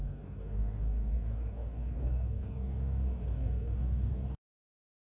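Steady low rumble of a car's engine and tyres heard from inside the cabin while driving at road speed. It cuts off suddenly near the end.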